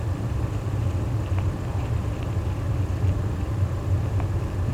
Lithuania, Nemeiksciai, the dam
another eksperimental recording of the dam: conventional microphones, hydrophone and contact mic on the ant nest - all recorded at the same time and mixed together